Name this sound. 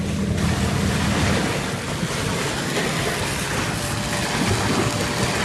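wind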